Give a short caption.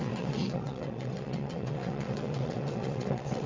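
Interurban tram running along the track, heard from inside the driver's cab: a steady rumble with wheels clicking over the rails.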